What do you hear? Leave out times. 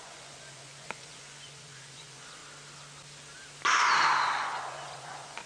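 Hippopotamus exhaling at the water surface.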